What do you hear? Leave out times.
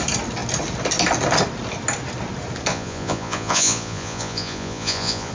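Metal prongs of knitting-machine transfer tools clicking against the machine's latch needles as stitches are lifted off and hung back on during a hand-crossed cable.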